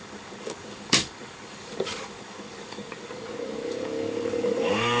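A click, then the small fan of a mini dehumidifier spinning up with a rising whine that becomes a steady, loud buzz near the end. The fan is worn out: even freshly cleaned and oiled, the owner judges that it has had it.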